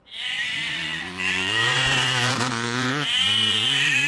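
Goat bleating in long, wavering calls that run one into the next.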